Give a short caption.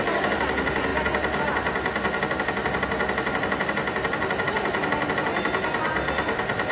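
3D crystal laser engraving machine running while its green laser engraves inside a glass crystal block: a steady mechanical buzz with high, fixed whining tones and a fast, even pulsing.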